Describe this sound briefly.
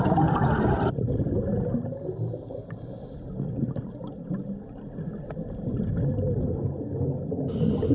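Scuba diver breathing through a regulator underwater.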